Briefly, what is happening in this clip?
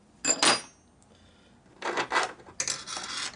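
Metal hand tools clinking and clattering on a steel workbench.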